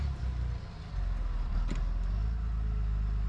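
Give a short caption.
Tractor engine running steadily under load, pulling a plough.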